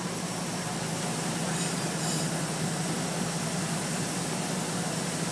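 Heavy diesel construction machinery running steadily, a constant low drone under a wash of even noise.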